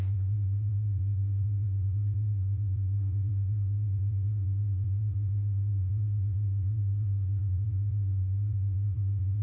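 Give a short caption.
A steady low hum, one constant tone that does not change.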